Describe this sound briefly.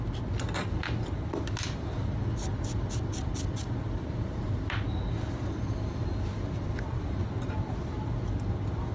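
Light metallic clicks and taps from small repair tools, over a steady low hum.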